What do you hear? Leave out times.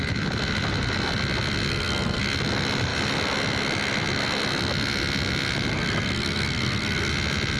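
Suzuki RC80 motorcycle engine running steadily at cruising speed, with wind rushing over the microphone.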